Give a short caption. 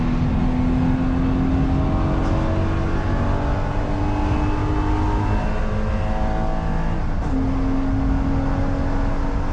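BMW E36 M3's straight-six engine heard from inside the cabin while driven hard on track.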